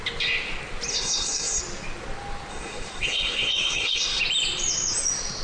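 Songbirds singing in a forest: several phrases of quick, high, repeated chirps and short trills from more than one bird, over a steady faint background noise.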